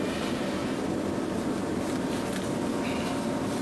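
A steady low rumble of background noise that keeps an even level throughout.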